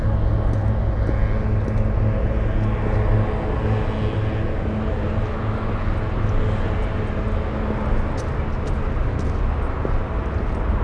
Maanplein, Binckhorst, Den Haag - KPN walk to road
walk from KPN office to Maanweg. Traffic. Soundfield Mic (ORTF decode from Bformat) Binckhorst Mapping Project